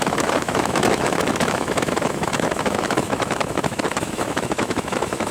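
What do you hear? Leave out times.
Motorcycle riding at speed, its engine under a steady rush of wind on the microphone.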